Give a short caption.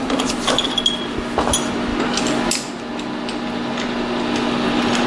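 Scattered metal clicks and taps of a steel Allen wrench being fitted into the socket-head cap screws of a milling-vise jaw, over the steady hum of a phase converter.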